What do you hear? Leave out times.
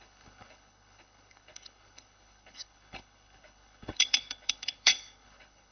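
Knife and fork clinking and scraping on a china plate as food is cut.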